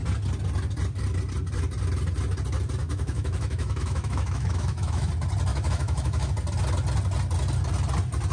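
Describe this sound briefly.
Classic Chevrolet pickup's V8 engine idling, loud and steady, with a heavy low rumble.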